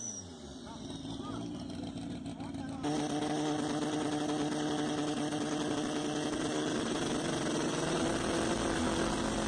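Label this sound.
race car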